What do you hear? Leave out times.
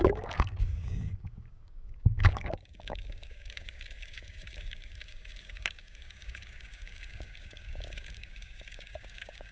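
Muffled water sound picked up by a submerged diving camera: sloshing and gurgling with a steady hiss.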